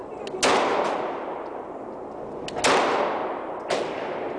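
SIG Sauer P226 9mm pistol firing two shots about two seconds apart. Each shot is followed by a long echo off the hard walls of an indoor range. A much fainter sharp crack comes about a second after the second shot.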